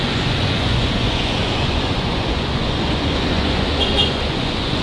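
Street traffic on a wet road: a steady hiss of tyres with low engine hum from passing vehicles. A brief high-pitched sound cuts in about four seconds in.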